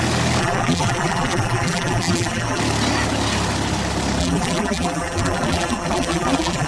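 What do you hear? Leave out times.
Small single-engine propeller airplane's engine starting.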